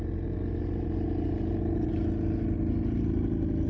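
Suzuki GSX-R1000R's inline-four engine idling steadily, picked up close by from a camera mounted on the bike.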